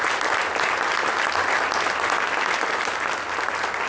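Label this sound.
audience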